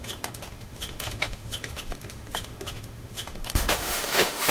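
Wood fire crackling: sharp, irregular pops and snaps. About three and a half seconds in, a louder, denser run of crackle and rustling noise sets in.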